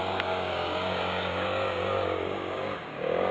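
Honda XR 250 Tornado trail bike's single-cylinder four-stroke engine running under throttle, its pitch rising and falling, with a louder rev about three seconds in.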